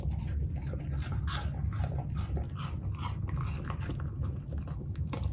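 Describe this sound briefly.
Australian Shepherd crunching and chewing a piece of apple.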